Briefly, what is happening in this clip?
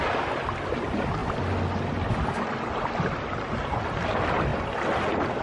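Wind buffeting the microphone over water washing past a small sailboat under way.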